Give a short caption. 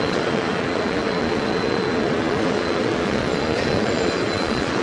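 Steady, even rushing background noise of a large indoor office hall, with a faint high whine held throughout.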